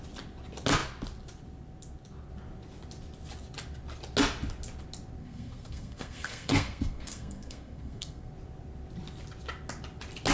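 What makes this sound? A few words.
click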